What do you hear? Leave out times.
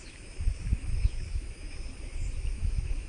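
Outdoor ambience of a steady insect chorus.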